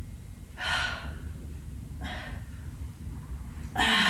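Heavy breathing from exertion during alternating dumbbell chest presses: three short, breathy exhales about a second and a half apart, the last with a slight grunt of voice.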